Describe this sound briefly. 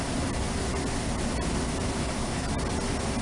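Steady running noise inside an electric train's driver's cab at about 120 km/h: wheels rolling on the rails and air rushing past, with a faint steady hum.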